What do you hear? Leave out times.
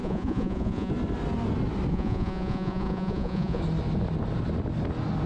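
Motorcycle engine at racing speed, heard from an onboard camera under heavy wind rush on the microphone.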